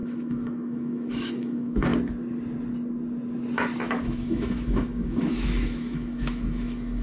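Light handling knocks and clicks on a wooden tabletop as a small plastic earbud is set down, about three sharper knocks among smaller ticks, over a faint steady hum.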